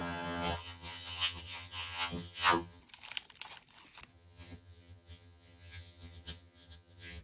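Dried asparagus-peel-and-starch discs crackling and crinkling as gloved hands pop them out of a silicone mould and handle them. A cluster of sharp crackles comes in the first couple of seconds, followed by fainter, scattered crinkles.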